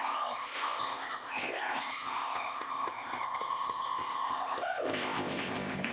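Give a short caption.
Ice hockey game sounds in an indoor rink: players and onlookers calling out, their voices echoing, with occasional sharp thuds and knocks against the boards and glass.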